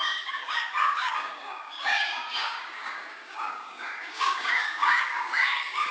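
Several dogs barking and yipping over one another, high-pitched and almost without pause.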